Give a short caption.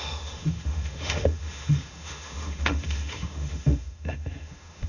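Scattered light taps and clinks of fried fish pieces being handled on a plate at a glass table, over a low steady rumble.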